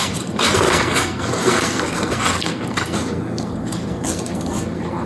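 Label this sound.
takeout box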